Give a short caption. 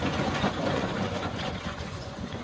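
The single-cylinder diesel engine of a công nông farm truck chugs in an even beat while its dump bed tips.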